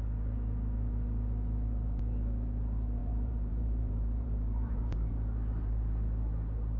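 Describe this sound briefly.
Diesel engine of a Sumitomo SH210 long-arm amphibious excavator running steadily, heard from inside the operator's cab as a low rumble with a steady hum.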